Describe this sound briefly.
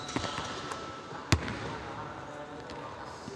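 Basketball bouncing on a hardwood court in irregular, sharp thuds, with short high sneaker squeaks in between, in a large hall.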